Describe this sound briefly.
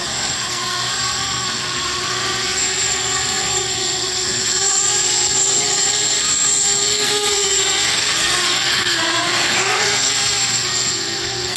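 MJX Bugs 3 quadcopter's brushless motors spinning Dalprop 6045 tri-blade propellers: a steady whine with several pitches that shift slightly as the throttle changes.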